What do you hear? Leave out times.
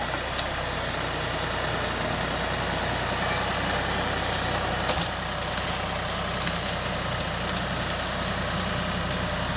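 Kioti compact tractor's diesel engine running steadily while it handles a log on its pallet forks.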